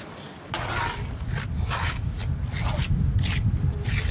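Mason's trowel scraping lime mortar against stone in a run of short, quick strokes, roughly two or three a second.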